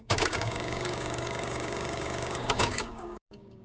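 A steady, rapid mechanical clatter starts with a click, runs about three seconds with a few louder knocks near the end, and cuts off suddenly. A faint falling tone follows.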